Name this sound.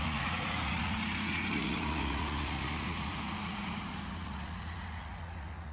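truck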